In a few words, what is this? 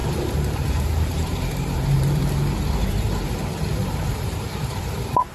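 rain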